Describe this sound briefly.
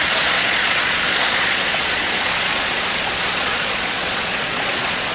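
Whole spices frying in hot oil and ghee in a large pot.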